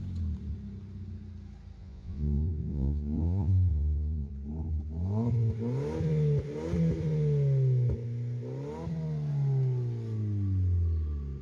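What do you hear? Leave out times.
Maruti Suzuki Ciaz Hybrid's engine idling and being revved again and again through an aftermarket HKS Hyper Power exhaust, the pitch rising and falling with each rev.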